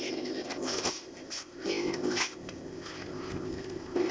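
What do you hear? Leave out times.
A log splitter driving a round of wood onto a steel wedge: the machine hums steadily while the wood cracks and splinters.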